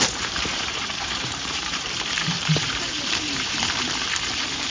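Whole fish deep-frying in a large pan of hot oil over a campfire: a steady sizzle of bubbling oil with scattered pops and crackles.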